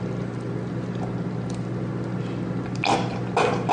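Cooking cream pouring from a carton into a saucepan of thick white sauce, over a steady low hum. About three seconds in come several sharp knocks and clatters.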